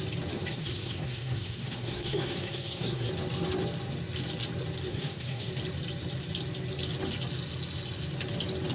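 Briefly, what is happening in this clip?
Kitchen tap running into a stainless steel sink, the stream splashing over gloved hands as they rinse a pipe-cleaner ball.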